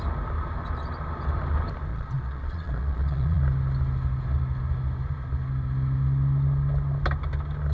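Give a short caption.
Alfa Romeo 916 Spider's Twin Spark four-cylinder engine and Cybox exhaust under way.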